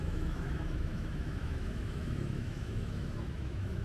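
Busy street traffic: a steady low rumble of motorbike and car engines.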